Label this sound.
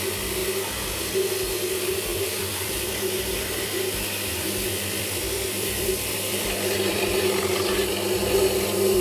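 drill press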